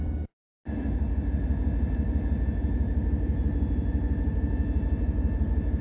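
EMD SD40-2 diesel locomotive's 16-cylinder two-stroke engine running steadily, heard from inside the cab as the unit rolls slowly, with a deep drone and a thin steady whine above it. The sound cuts out for a moment about half a second in.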